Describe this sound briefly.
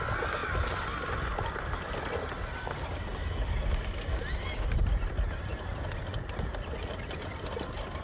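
Small electric RC truck motor and gearbox whirring steadily as a 1:16-scale 6x6 truck crawls over dirt and rock.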